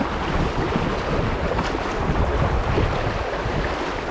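Rushing river water with wind buffeting the microphone: a steady, loud rush with uneven low rumbling gusts.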